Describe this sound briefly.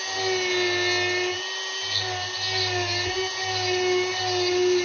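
Dremel rotary tool running at high speed, its bit carving into wood. The motor's whine holds steady but wavers slightly in pitch as the bit presses into the wood.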